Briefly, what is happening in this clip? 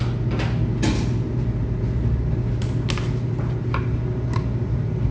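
Irregular knocks and clicks of a kitchen knife cutting a leek on a plastic cutting board, over a steady low hum.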